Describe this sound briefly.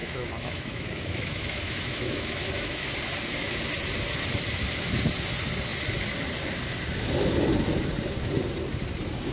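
Wind buffeting the phone's microphone.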